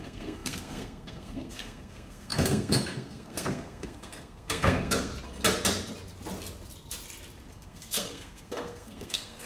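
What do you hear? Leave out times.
Irregular knocks, clinks and scrapes of sheet-metal parts of a hot-water baseboard heater being handled and fitted by hand.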